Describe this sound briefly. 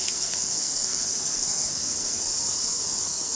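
Steady chorus of cicadas, a continuous high-pitched buzz, over a low, even hiss.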